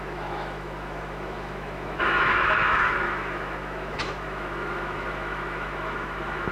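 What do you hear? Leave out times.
Steady low electrical hum and background noise of an open microphone line.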